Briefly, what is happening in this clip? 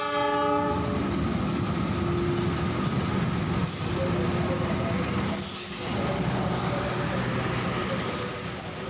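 Diesel-hauled passenger train running through a station.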